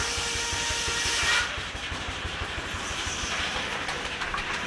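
1927 Rumely Oil Pull Model E tractor engine running belted to a stationary sawmill, with a steady, rapid exhaust beat. A higher ringing tone and hiss over it stop about one and a half seconds in.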